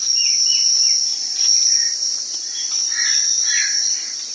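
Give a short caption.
A steady, high-pitched insect chorus that swells and fades in level, with many short bird chirps and calls scattered over it.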